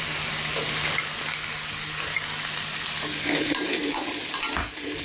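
Chicken, prawns, carrot and caisim stems sizzling in oil over low heat in a stainless steel wok. From about two and a half seconds in, a metal spatula stirs them, scraping and clicking against the wok.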